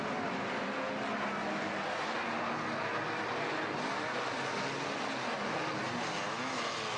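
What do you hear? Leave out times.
A pack of unlimited banger race cars running together on the track, many engines revving up and down at once in a steady, loud mix.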